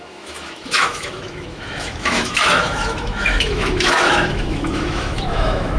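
Water splashing at a bathroom sink, with three sharp splashes about a half, two and a half and three and a half seconds in, as of hands throwing water onto a face.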